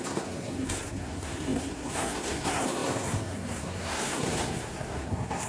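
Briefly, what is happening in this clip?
Wet concrete being handled with buckets and shovels.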